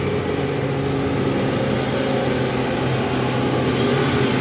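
Ford Everest's turbodiesel engine running at a steady pitch, getting slowly louder.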